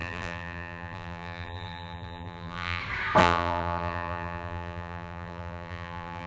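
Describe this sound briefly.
Sharp thuds echoing in a large hard-walled hall, three in all.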